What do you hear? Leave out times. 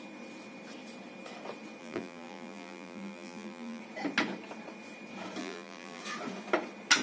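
Kitchen handling sounds.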